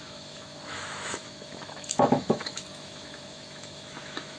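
A person sipping hot coffee from a mug: a soft slurp about a second in, then a short sharp thump about two seconds in, the loudest sound.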